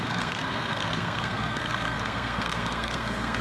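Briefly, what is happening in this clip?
Model train running on track: a steady rolling rattle with faint scattered clicks, growing slightly louder as the locomotives approach.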